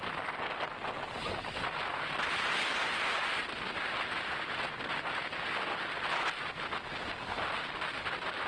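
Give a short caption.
Steady wind noise rushing over the microphone of an off-road vehicle driving over desert dirt trails, with the vehicle's running and tyre noise underneath. The wind rush swells and eases over the run.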